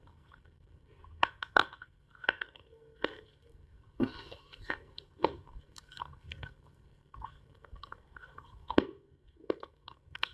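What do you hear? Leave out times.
Crunching and chewing of hard, dry earthen pieces (clay pot and slate pencil) dipped in a wet paste.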